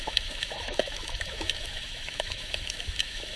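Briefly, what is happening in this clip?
Underwater sound picked up by a snorkeller's camera in its waterproof housing: a steady watery hiss threaded with many small clicks and crackles.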